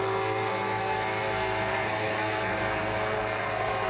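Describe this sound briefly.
Small engine of a power sprayer running steadily at a constant speed.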